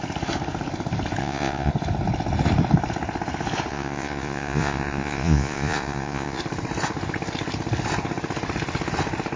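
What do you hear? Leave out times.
An engine running steadily with an unchanging drone.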